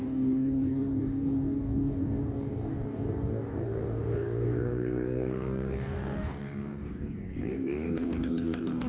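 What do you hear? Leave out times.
Motorcycle engines running at a steady cruise.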